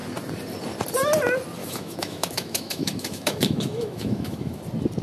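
A short voice-like call about a second in, then a run of quick clicks with low murmuring voices through the second half.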